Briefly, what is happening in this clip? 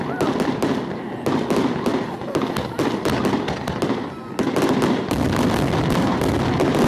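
Fireworks grand finale: a rapid barrage of shells bursting and crackling, the blasts packed so close they run together.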